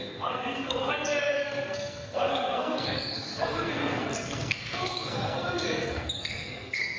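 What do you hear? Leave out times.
Basketball game in an echoing sports hall: a ball bouncing repeatedly on the wooden court, with voices of players and spectators throughout.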